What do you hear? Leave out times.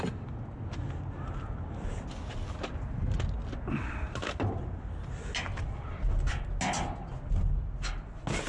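Irregular knocks, thuds and clatter of things being handled and knocked against a metal dumpster.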